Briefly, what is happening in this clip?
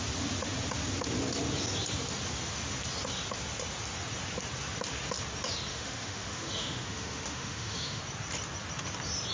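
Pileated woodpecker chiselling into a tree trunk: irregular sharp knocks of bill on wood, some single and some in quick clusters. Short high chirps repeat over a steady background hiss.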